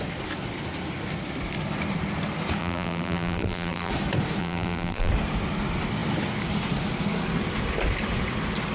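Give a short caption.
Vehicle engines idling steadily.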